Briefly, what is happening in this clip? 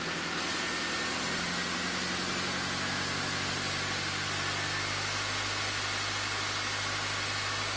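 Car engine started, catching at once.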